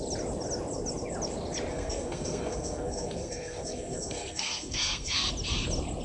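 Birds calling in the bush, with one short high chirp repeating evenly about three to four times a second and a louder cluster of calls about four and a half seconds in, over a steady low rushing noise.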